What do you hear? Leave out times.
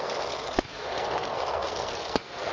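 Magnum 'Rain of Fire' 20-shot firework cake firing one shot after another.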